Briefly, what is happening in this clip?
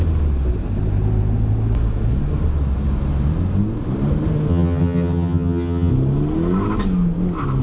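Nissan S13's turbocharged SR20DE four-cylinder revving up and down through a drift, heard from inside the cabin.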